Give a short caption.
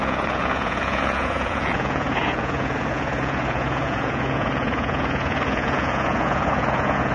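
Helicopter hovering low with its rotor and turbine running steadily while its underslung firefighting water bucket is filled and lifted.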